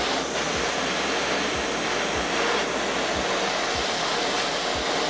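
Handheld torch flame hissing steadily as it heats the banger of a dab rig.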